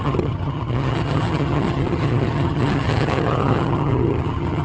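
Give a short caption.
Motorcycle engine running steadily, its pitch and level barely changing.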